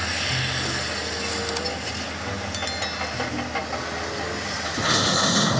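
Diesel engines of a wheel loader and a Volvo A45G articulated dump truck running steadily, with a couple of sharp metallic clinks. About five seconds in, rocks from the loader bucket tumble into the hauler's steel dump body and the sound gets louder.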